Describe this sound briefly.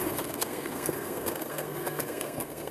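Quad roller-skate wheels rolling over rough asphalt, a rumble with scattered small ticks that fades as the skater slows in a T-stop, the trailing skate's two wheels dragged as the brake.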